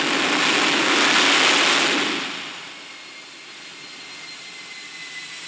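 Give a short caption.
Jet engine running in afterburner: a steady, loud roar.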